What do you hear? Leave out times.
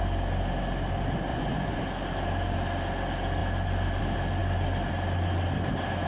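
Class 180 diesel multiple unit with Cummins diesel engines.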